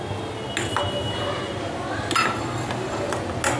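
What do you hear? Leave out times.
Metal ladle stirring custard in a steel saucepan, giving a few light, irregular clinks and scrapes against the pan.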